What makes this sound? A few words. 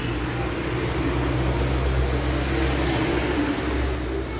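engine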